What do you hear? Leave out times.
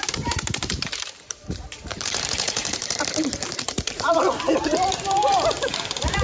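Airsoft rifles firing rapid full-automatic bursts.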